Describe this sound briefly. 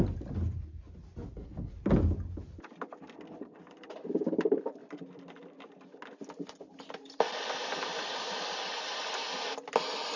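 Gloved hands knocking and handling metal pipework.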